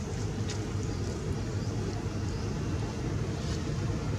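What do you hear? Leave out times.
Steady low rumble of motor traffic, with a few faint ticks and clicks.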